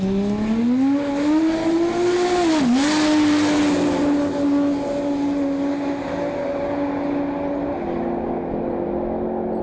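Drag cars accelerating hard down the strip, led by the Holden VP Calais's twin-turbocharged 427 cubic-inch LSX V8. The engine note rises in pitch, dips sharply at a gear change about two and a half seconds in, then holds a steady note that slowly falls away as the cars pull into the distance.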